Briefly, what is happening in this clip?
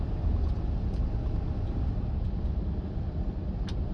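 Semi truck running with a steady low rumble.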